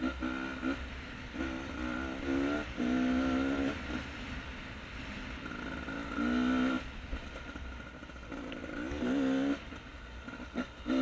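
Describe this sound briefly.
Beta 250RR two-stroke dirt bike engine being ridden on a trail, revving up and down repeatedly as the throttle is opened and closed, with a steady low wind rumble on the helmet-camera microphone.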